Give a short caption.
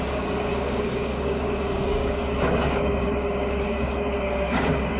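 Doosan Solar wheeled excavator running steadily, its engine and hydraulics working as it digs dry soil, with several sharp knocks as the bucket works the dirt.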